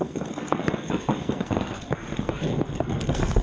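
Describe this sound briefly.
Paintball markers firing in fast, overlapping strings of sharp pops.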